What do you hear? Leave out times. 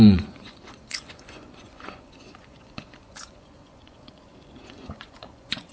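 Close-miked chewing of avocado toast with fried egg: wet mouth sounds and small crunches of the toasted bread.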